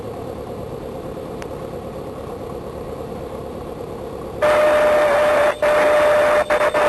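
Cockpit noise of a Beechcraft Sundowner's engine throttled back at idle. About four and a half seconds in, the stall warning horn comes on loud and steady for about three seconds, breaking off briefly a few times: the wing is near the stall as the plane is held off in the landing flare.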